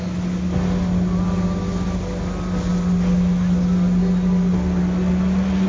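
Jet ski engine running steadily at high revs, pumping water up a hose to drive a flyboard. It is a strong, even drone that creeps slightly higher in pitch, over a rushing hiss.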